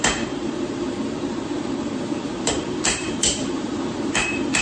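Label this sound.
hammer on anvil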